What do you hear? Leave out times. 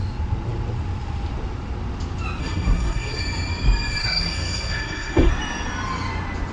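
Steady low rumble of a JR East Series E257 electric train standing at the platform, with a few knocks.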